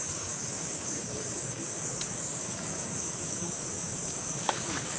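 Steady high-pitched drone of forest insects, with a single faint click near the end.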